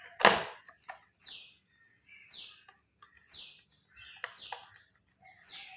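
A bird chirping over and over, short falling chirps about once a second. A sharp knock comes about half a second in, and a few light clicks follow.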